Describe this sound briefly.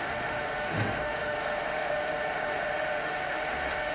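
A workshop machine hums steadily.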